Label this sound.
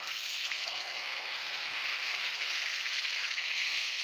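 frying oil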